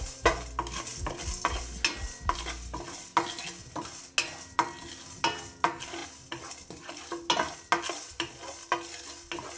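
Wooden spatula stirring chana dal and urad dal as they dry-roast in a kadai with no oil. It makes repeated scrapes and taps against the pan, about two or three strokes a second.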